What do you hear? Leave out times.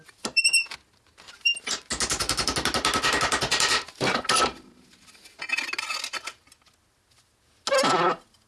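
Hammer rapidly striking a sheet-steel flange clamped in a bench vise, folding it over.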